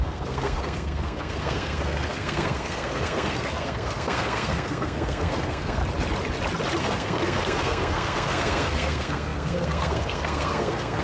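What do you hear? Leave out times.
Small waves lapping and splashing at the water's edge, a steady irregular wash with a faint low rumble underneath.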